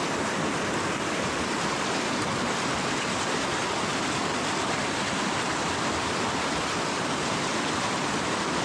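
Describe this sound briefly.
Fast current of the upper Jordan River rushing steadily.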